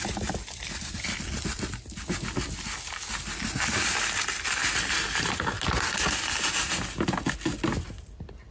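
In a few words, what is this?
plastic packet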